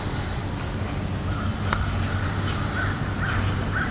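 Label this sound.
bird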